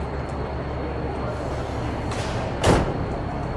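A car door on a 1970 Plymouth Superbird shut with one solid slam about two and a half seconds in, a lighter knock just before it, over steady background noise.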